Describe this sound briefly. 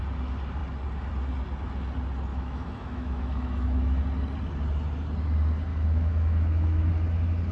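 A class 60 diesel locomotive and its wagons run past over pointwork: steady rumble and wheel noise, with several short high wheel squeals.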